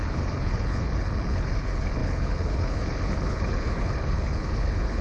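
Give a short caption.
BMW R1150 GS boxer twin engine running at road speed over steady wind and road noise.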